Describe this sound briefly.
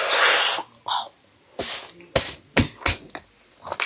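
Kinder egg chocolate being chewed close to the microphone.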